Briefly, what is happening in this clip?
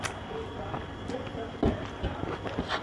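Fingers mixing rice on a metal plate, with a few sharp clicks and taps against the plate.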